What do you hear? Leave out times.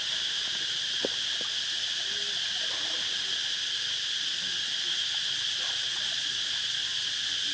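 Steady, high-pitched insect chorus droning without a break.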